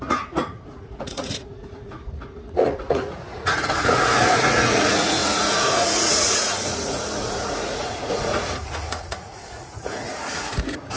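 Stick-welding arc on a steel square-tube joint: a loud, dense crackling hiss starts about three and a half seconds in, is strongest for about three seconds, then carries on more quietly and dies away, with a short burst near the end. Light knocks of the tubes being handled come before it.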